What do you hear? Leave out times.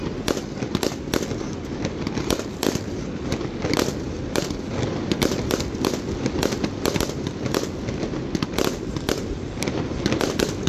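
Fireworks display.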